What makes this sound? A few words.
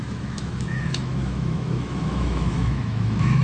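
background noise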